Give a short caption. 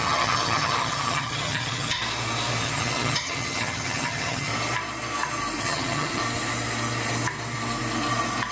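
Kitchen knife chopping red onion on a wooden cutting board.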